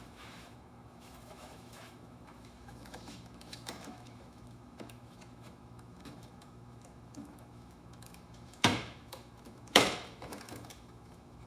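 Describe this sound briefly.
Hands working the stock plastic air intake ducting loose in a Mercedes-Benz C300's engine bay: scattered light clicks and rustling.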